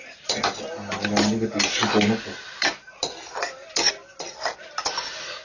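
Metal fork and spoon clinking and scraping against a ceramic bowl as instant noodles are tossed and stirred: a string of irregular sharp clicks.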